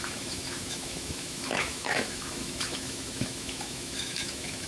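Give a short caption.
Small dog crunching dry kibble from a small ceramic dish: irregular sharp crunches and clicks, often a few in quick succession.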